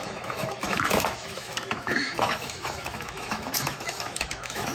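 Handling noise of small plastic toy parts on a tabletop: scattered light clicks and knocks, with two sharper clicks about a second in, and a paper card being handled.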